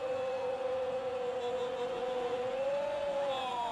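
A Spanish football commentator's long drawn-out shout of "¡Gol!", held on one loud note, lifting slightly about three seconds in and sliding down as it ends.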